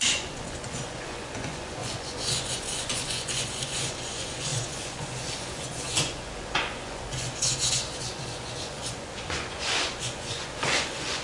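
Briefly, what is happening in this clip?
Ham-peeling knife scraping and cutting through the hard rind and fat of a cured Iberian ham leg, trimming it back to remove the rancid yellow fat. The sound is intermittent short rasping strokes with a few sharper knocks.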